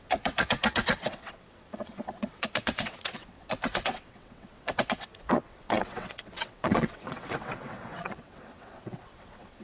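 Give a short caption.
Wooden blocks and offcuts being handled on a wooden workbench: irregular knocks and clatters, some in quick rattling runs.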